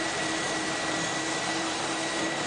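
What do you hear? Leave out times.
Big Brute Popular industrial vacuum cleaner running steadily, sucking up sawdust and wood shavings through its hose, with a constant motor hum and high whine and a few faint clicks.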